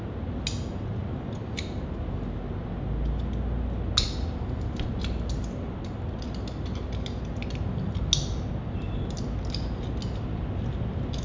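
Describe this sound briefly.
Close-up handling of Eneloop Pro AA rechargeable batteries and their plastic packaging.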